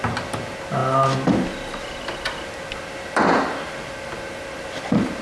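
Clicks and knocks of a stainless vent visor and its retaining clips being pushed into a truck door's window channel. The loudest is one sharp snap about halfway through, with two more knocks near the end.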